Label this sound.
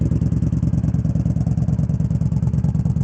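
motorcycle exhaust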